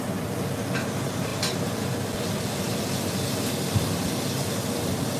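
Fish frying in a covered frying pan: a steady sizzle, with a few faint clicks about one and one and a half seconds in.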